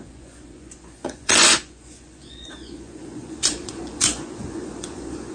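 Scissors cutting crochet yarn at a colour change: a short rustle of handling, then two sharp snips about half a second apart near the middle.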